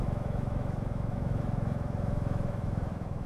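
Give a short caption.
Royal Enfield Meteor 350's single-cylinder engine running steadily while riding, heard with road and wind noise.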